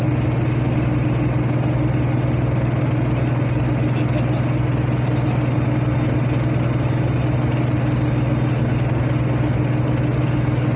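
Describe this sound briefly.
Steady low drone of a ferry's engine heard from on board, unchanging in pitch and loudness.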